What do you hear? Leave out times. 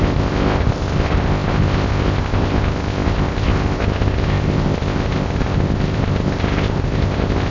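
Quadcopter motors spinning 12-inch propellers in a steady hum, with heavy wind buffeting on the onboard microphone.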